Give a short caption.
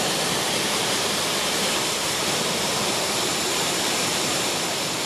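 Military jet engines running on an airfield: a loud, steady jet rush.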